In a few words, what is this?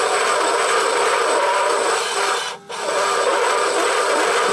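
band saw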